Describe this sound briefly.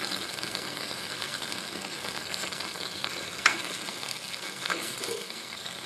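Eggplant and minced pork sizzling steadily as they are stir-fried in a stainless steel pan with wooden chopsticks, with a few sharp clicks along the way.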